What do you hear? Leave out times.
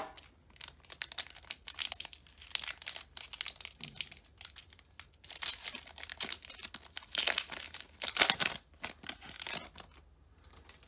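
Foil wrapper of a Pokémon Vivid Voltage booster pack being torn open and crinkled by hand.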